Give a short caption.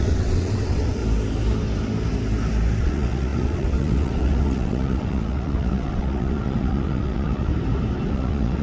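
Alstom Citadis tram running along its track over a steady rumble of street traffic.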